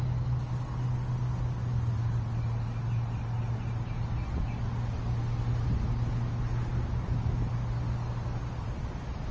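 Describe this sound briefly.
Steady drone of road traffic from a nearby toll road, a continuous wash of noise over a low hum.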